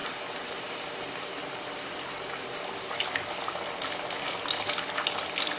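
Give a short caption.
Two cracker-crumb-coated Korean corn dogs deep-frying in a pot of hot oil: a steady sizzle.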